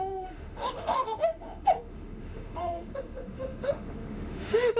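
Babies laughing and giggling in short bursts, loudest near the end.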